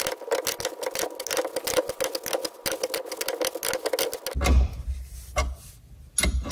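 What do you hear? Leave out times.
Small metal clicks and scrapes of a steering wheel pivot pin puller being threaded in and turned with a wrench, drawing a pivot pin out of a GM tilt steering column.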